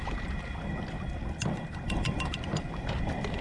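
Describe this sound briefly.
Wind rumbling on the microphone.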